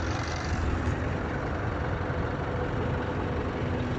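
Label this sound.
truck engine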